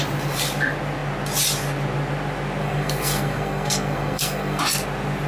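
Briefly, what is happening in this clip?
Two metal spatulas chopping and scraping cream on a frozen steel ice-cream-roll plate: irregular sharp taps and scrapes, with a few louder clacks, over a steady low hum.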